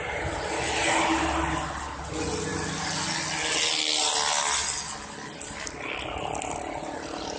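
Road traffic along a city street, with one motor vehicle passing close by: it swells to its loudest about three and a half to four and a half seconds in and then fades.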